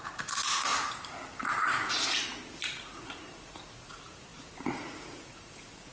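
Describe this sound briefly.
Close-miked chewing and wet mouth sounds of a man eating crab leg meat.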